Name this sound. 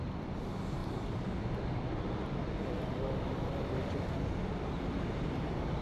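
road traffic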